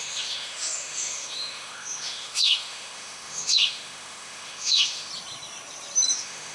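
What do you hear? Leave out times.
Wild songbirds calling.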